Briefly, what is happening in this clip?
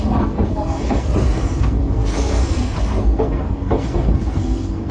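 Choshi Electric Railway train running along the line, heard from inside the carriage: a steady low rumble of wheels on rail, broken by frequent irregular clicks and knocks from the track.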